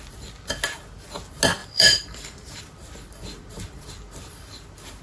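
Metal spoon clinking against a glass mixing bowl while stirring a crumbly milk-powder dough: a few light clinks in the first half, the sharpest and loudest about two seconds in.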